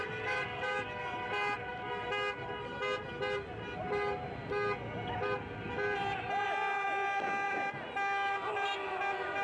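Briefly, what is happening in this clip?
Many car horns honking at once in a long, overlapping din, with a high whistle blown at times and people shouting and cheering.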